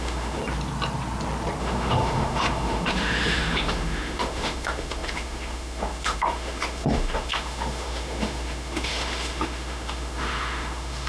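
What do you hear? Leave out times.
Close-miked biting and chewing of White Castle French fries, with scattered small clicks and mouth sounds.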